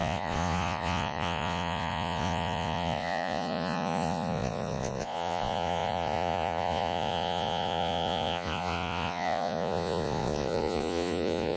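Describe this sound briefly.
Two-stroke chainsaw cutting through a jabon tree trunk, its engine note rising and falling with the load of the cut.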